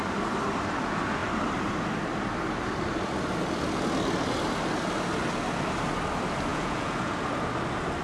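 Steady running noise heard from inside a Tosaden streetcar, with road traffic passing on both sides; it swells slightly about halfway through.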